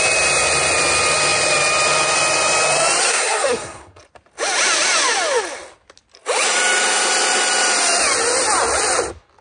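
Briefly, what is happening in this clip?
Battery-powered top-handle chainsaw cutting into a log round. The motor's whine drops in pitch as the chain bites into the wood and climbs back as it frees up. It stops dead several times between short runs instead of idling.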